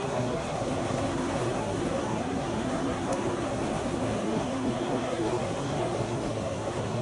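JNR 583 series electric multiple unit running across a girder railway bridge: a loud, steady rumble of wheels on rail and bridge, dropping away near the end.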